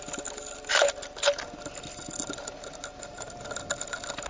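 Light metal handling noises as a hex key works the bolts of an aluminium lathe spindle housing: two sharp clicks about a second in, half a second apart, then faint ticks, and a low dull bump near the end as the spindle block is lifted.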